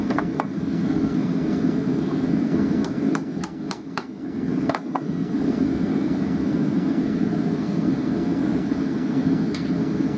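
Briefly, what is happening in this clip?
Hand hammer striking a forged steel hook on an anvil in several short runs of blows, some strikes ringing briefly, over a steady roar that fits a gas forge burner.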